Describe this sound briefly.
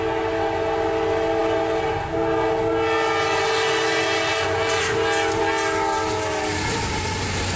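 Horn of CSX AC44CWM freight locomotives: a short blast.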